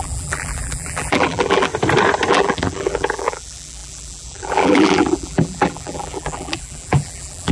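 Footsteps crunching and rustling through dry leaf litter, with one short, loud, rough noise about four and a half seconds in and a few sharp knocks near the end.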